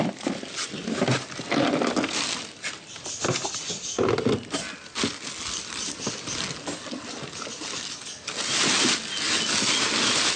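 Clear plastic wrapping crinkling and rustling as it is pulled off a children's ride-on toy jeep, with scattered knocks from handling the jeep's plastic body. The rustling becomes steadier and louder about eight seconds in.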